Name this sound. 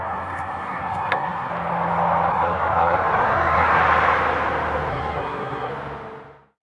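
ambient noise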